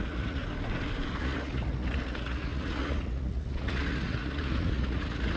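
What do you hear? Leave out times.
Wind rushing over the camera microphone and the mountain bike's tyres rolling over a dirt trail during a fast downhill run.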